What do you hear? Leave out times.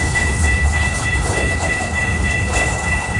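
Freight train of covered hopper cars rolling steadily past the platform: a continuous low rumble of wheels on the rails, with a constant high-pitched tone running over it.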